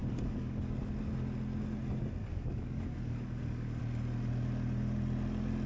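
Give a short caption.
Motorcycle engine running steadily while being ridden.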